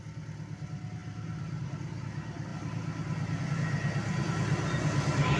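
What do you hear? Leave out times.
Diesel-electric locomotive pulling a passenger train up a grade under heavy load, its engine running hard and smoking.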